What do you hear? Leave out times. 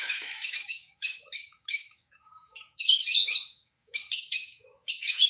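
Small birds chirping in quick, irregular bursts of high-pitched calls.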